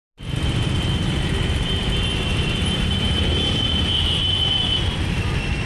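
Outdoor city street noise: a steady low rumble with a thin, steady high-pitched tone over it that fades about five seconds in.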